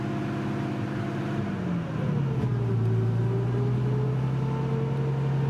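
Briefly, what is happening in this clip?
An engine running steadily.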